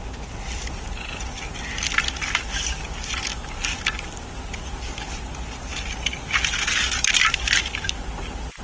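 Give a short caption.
Rough stones and blocks being handled and set down on gravel to build a small hearth: scattered scrapes, knocks and crunches.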